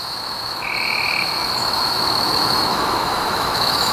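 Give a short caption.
Nature ambience fading in: a steady high-pitched insect trill over a soft hiss.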